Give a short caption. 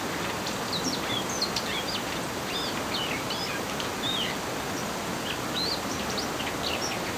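Male Daurian redstart chattering softly: a long run of short, high chirps and ticks, faint over a steady background hiss.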